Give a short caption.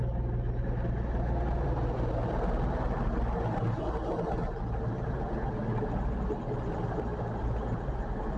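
CrossCountry Voyager diesel multiple unit running at the platform, its underfloor diesel engines giving a steady low drone with wheel and rail noise as it arrives.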